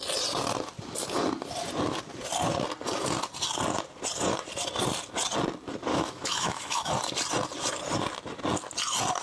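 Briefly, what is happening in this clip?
Hard white ice being bitten and chewed, giving rapid, irregular crunches one after another with hardly a pause.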